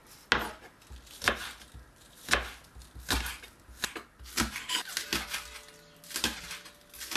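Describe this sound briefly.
Kitchen knife chopping spring onions on a wooden cutting board, sharp knocks at an uneven pace.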